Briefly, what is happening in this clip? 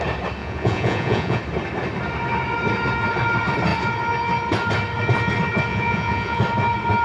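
Passenger train running through a station, heard from inside a coach: a steady rumble with wheels clicking over rail joints and points.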